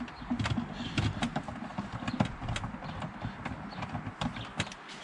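Ratchet wrench on a long extension clicking in quick, uneven runs of sharp clicks as it undoes a centre-console bolt beside the handbrake.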